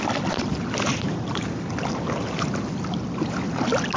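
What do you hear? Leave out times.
Shallow river water sloshing and lapping against a rocky shore, with scattered splashes and clicks as dogs wade at the water's edge.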